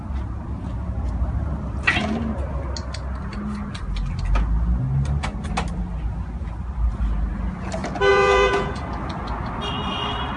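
A single short horn toot, one steady-pitched blast lasting under a second, about eight seconds in. Throughout, there is low rumble and scattered clicks of handling noise.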